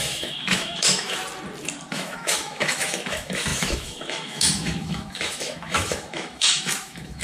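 Fingers mixing and gathering rice on a stainless steel plate: soft scraping and rustling, with a few sharp clicks as fingers or nails strike the metal, three standing out about a second, four and six seconds in.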